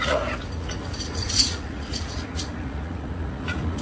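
Steel locking pliers being handled, giving a few faint metallic clicks and clinks about a second apart over a steady low background rumble.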